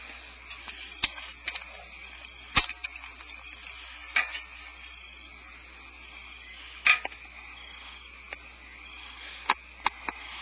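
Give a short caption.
Scattered sharp clicks and ticks inside a barn owl nest box.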